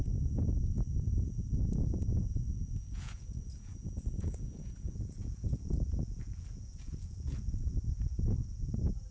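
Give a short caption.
Wind buffeting the microphone in irregular low rumbling gusts, with a faint steady high whine underneath.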